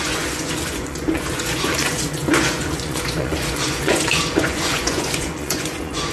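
A hand squishing and kneading chicken lollipops through a thick, sticky marinade of cornflour, flour and egg in a plastic bowl: irregular wet squelches, over a steady low hum.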